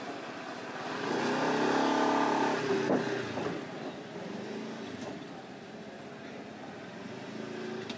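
A motor vehicle engine passing by, swelling about a second in and fading out a couple of seconds later, with a fainter one near the end. A few sharp clicks, the loudest right at the vehicle's peak.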